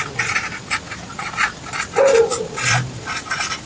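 Felt-tip marker writing on paper: a quick run of short, faint, scratchy strokes as a word is written out.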